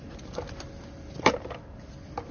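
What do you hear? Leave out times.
A few separate clicks and knocks of hard plastic as a hand works a hose loose from a car's air cleaner housing.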